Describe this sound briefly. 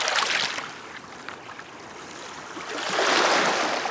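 Small waves washing over a shallow pebble-and-stone shoreline.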